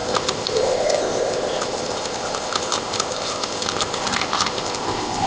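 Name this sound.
screwdriver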